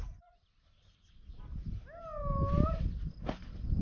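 A cat meowing once: a single drawn-out meow of about a second, starting about two seconds in and rising in pitch at its end, over a low background rumble.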